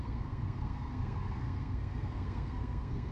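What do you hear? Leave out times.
Steady low rumble of city road traffic, with trucks and cars passing.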